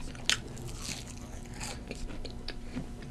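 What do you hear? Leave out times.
Close-miked chewing and biting of french fries dipped in ketchup: irregular sharp clicks and crackles of mouth sounds.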